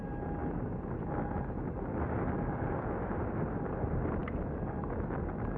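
Wind buffeting the microphone over a steady low rumble, with a faint high hum that comes and goes.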